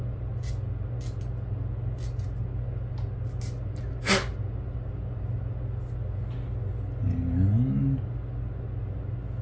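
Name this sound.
room hum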